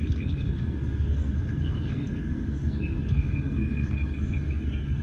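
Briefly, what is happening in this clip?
Ducklings peeping softly now and then.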